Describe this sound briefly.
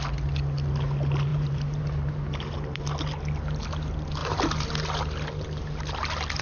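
A high, fast river running steadily, with several short splashes and sloshes at the water's edge.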